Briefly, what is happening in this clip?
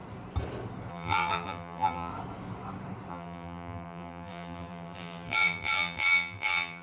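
Tea-straining utensils (strainer, pan and cup) clinking: scattered light clinks.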